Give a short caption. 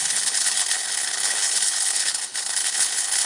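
MIG welding arc laying a bead on steel box tubing: a steady crackling sizzle with spatter.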